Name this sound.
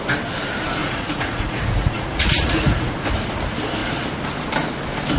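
impact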